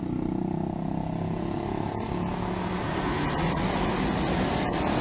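Street traffic noise, with a motor vehicle engine running close by as a steady low hum.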